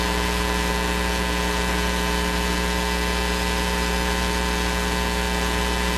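Steady low electrical mains hum with a faint buzz of higher overtones over a soft hiss, unchanging throughout.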